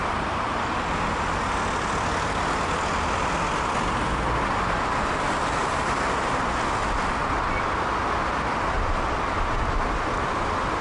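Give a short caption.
Steady running noise of a city tram in motion, a continuous rumble of motors and wheels on the rails, with street traffic around it.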